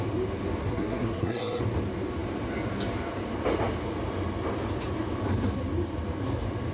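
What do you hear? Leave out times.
Diesel railcar running along the track, a steady engine drone with wheels clattering on the rails.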